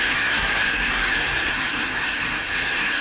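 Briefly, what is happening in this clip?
Enduro dirt bike engine under way, revving up and dropping back in pitch several times through gear changes.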